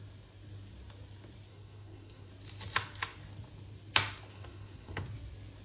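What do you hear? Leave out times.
Chef's knife slicing peppers into thin strips on a cutting board: sharp knocks of the blade meeting the board, some single and some in quick runs of several, with pauses between.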